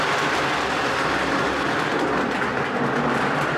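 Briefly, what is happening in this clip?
Lionel O-gauge toy train running on metal track, its motor and wheels making a steady rattling run along the rails.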